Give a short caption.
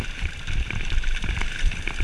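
Mountain bike rolling fast down a dirt singletrack: the tyres rumble over the trail, wind buffets the camera microphone, and the bike's parts rattle and click over bumps.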